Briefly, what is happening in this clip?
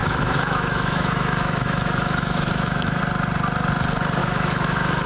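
Small engine running steadily at a constant speed, a loud, even drone.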